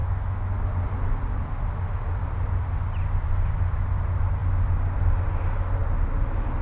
ruis van de A44
background noise of the highway